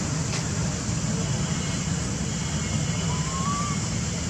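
A baby macaque crying in thin, high-pitched calls: a short sharp squeal right at the start and a faint rising coo about three seconds later. A steady low rumble runs underneath.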